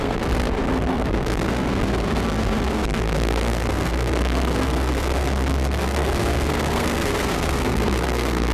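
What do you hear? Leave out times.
Legends race car's 1250 cc Yamaha motorcycle engine heard from inside the cockpit at racing speed, its pitch rising and falling as the driver accelerates and lifts. The sound is very loud and overdriven, with wind buffeting on the microphone.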